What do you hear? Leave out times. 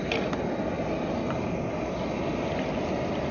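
Portable gas camping stove burning with a steady hiss.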